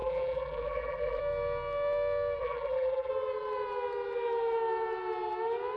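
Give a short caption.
Air-raid siren wailing with two close tones.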